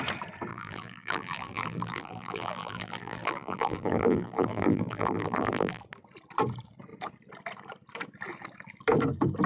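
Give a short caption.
Water slapping and sloshing against a small wooden outrigger boat (bangka) in irregular bursts.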